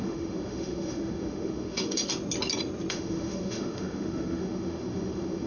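Steel carving chisels and gouges clinking against one another as one is picked out of a row of them: a quick cluster of clinks about one and a half seconds in, then two lighter ones, over a steady low hum.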